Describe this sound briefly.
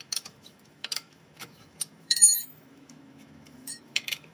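Loosened steel lug nuts being spun off a car's alloy wheel by hand: a steady scatter of small metallic clicks and rattles, with a few louder ringing clinks as nuts knock together or are set down.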